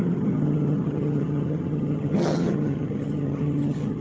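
Small site dumper's diesel engine running steadily as it is driven along, with a brief rushing noise about two and a half seconds in.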